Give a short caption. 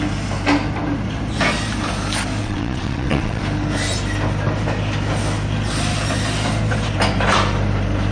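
Long-reach excavator's diesel engine running steadily under load while it digs mud from a ditch, with a low steady hum and scattered short knocks and clanks from the working machine.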